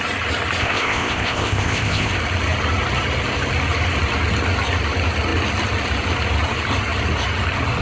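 A motor running steadily, a low hum with a hiss above it, cutting off suddenly near the end.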